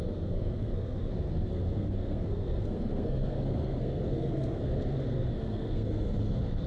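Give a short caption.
Car driving on the open road, heard from inside the cabin: a steady low rumble of engine and tyre noise.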